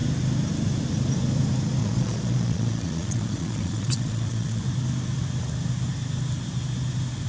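Steady low rumble of a nearby motor vehicle engine, with a few faint clicks about halfway through and near the end.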